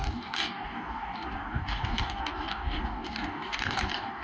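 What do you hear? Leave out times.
Metallised foil anti-static bags and a plastic mailer being handled on a table: irregular crinkling and sharp little clicks and taps.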